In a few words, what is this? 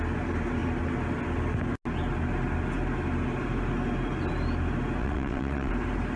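ambient noise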